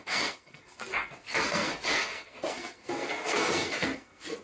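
Large ceramic floor tiles being picked up and handled: a run of irregular short scraping and sliding noises.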